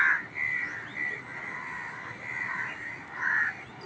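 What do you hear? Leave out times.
Crows cawing, a long irregular run of short harsh caws one after another.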